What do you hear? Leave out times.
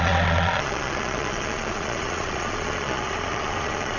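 Compact tractor's engine running steadily under load while driving a PTO rotary tiller through soil, with a steady whine above the engine.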